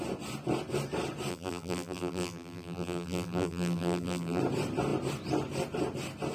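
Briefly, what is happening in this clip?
Hand-pushed western handsaw cutting through a wooden board with a steady run of back-and-forth rasping strokes.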